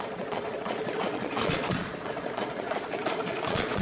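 A 1½ hp Gade air-cooled hit-and-miss engine running: a steady rapid clatter from its valve gear and flywheels, with a sharp firing bang about two seconds in and another near the end. Between the bangs it coasts without firing, the governor letting it fire only when speed drops.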